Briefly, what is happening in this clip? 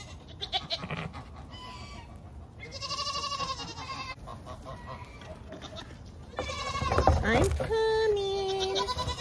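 Nigerian Dwarf goats bleating over and over, calling for their morning feed.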